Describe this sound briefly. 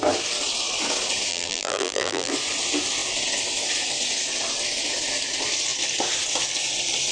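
Steady loud hiss of stovetop cooking on a gas burner.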